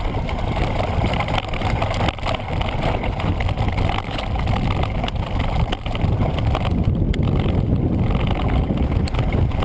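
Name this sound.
mountain bike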